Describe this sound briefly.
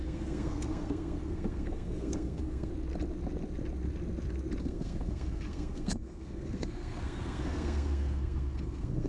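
Motorcycle engine running steadily while riding, with wind buffeting the microphone and occasional knocks.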